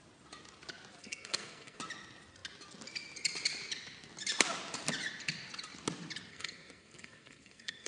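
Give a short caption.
Badminton rally: sharp racket strikes on the shuttlecock at irregular intervals, mixed with short high squeaks of players' shoes on the court.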